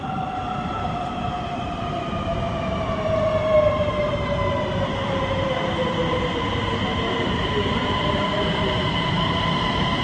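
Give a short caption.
Øresundståg electric multiple unit (ET/X31K class) arriving in an underground station. Its traction motors whine in several tones that fall steadily in pitch as it brakes.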